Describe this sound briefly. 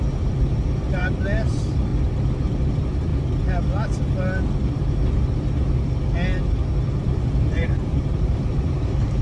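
Steady low rumble of a Freightliner semi truck cruising on the highway, engine and road noise heard from inside the cab.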